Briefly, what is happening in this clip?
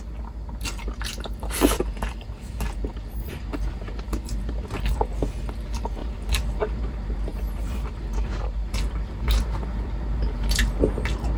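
A person chewing and smacking close to the microphone while eating saucy beef rib caldereta by hand, with irregular sharp wet clicks from the mouth.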